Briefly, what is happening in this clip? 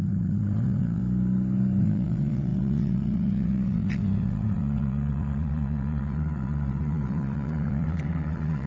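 A 1998 Honda Civic LX's four-cylinder engine running with the muffler off, so the exhaust is loud and open. The engine note rises and falls as the car drives.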